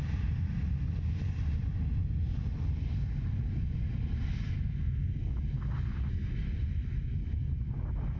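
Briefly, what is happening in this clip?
Airliner engines running loud.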